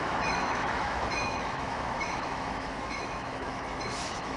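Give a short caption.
Amtrak GE Genesis diesel locomotive running as it pulls away along the yard tracks, its engine and the rail noise steady.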